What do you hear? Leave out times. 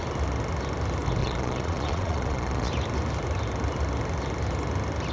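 Steady background noise with a low rumble, and faint short high chirps scattered through it.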